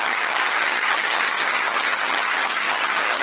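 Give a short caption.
Audience applauding steadily, many pairs of hands clapping together.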